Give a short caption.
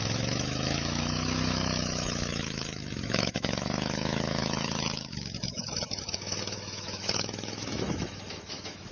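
Lifted off-road golf cart driving on dirt trails, its motor revving up and down.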